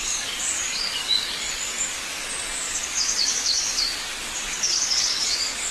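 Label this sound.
bird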